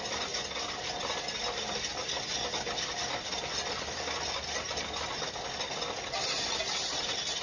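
Loose coins clinking and rattling as they are fed through a Coinstar coin-counting kiosk, a dense run of small metallic clicks, louder for a moment about six seconds in.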